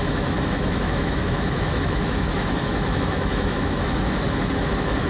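Boat engine running steadily, an unbroken low noise with no breaks.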